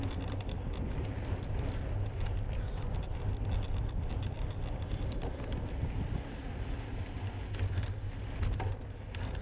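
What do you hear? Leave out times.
Wind buffeting the microphone over a steady rolling rumble, with scattered clicks.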